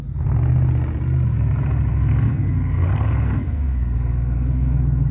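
Fuel-injected 5.7-litre V8 of an off-road truck revving under load as it climbs a steep mud bank. The throttle opens hard about half a second in and eases back slightly near four seconds, then holds.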